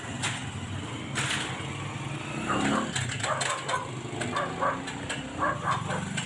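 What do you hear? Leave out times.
Steady engine hum of street traffic.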